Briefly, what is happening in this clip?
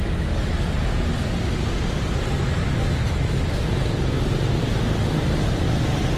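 Street traffic noise: a steady wash of passing vehicles, heavy in the low rumble, with no single event standing out.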